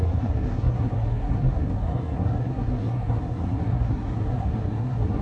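Steady low rumble of background noise inside a parked car's cabin.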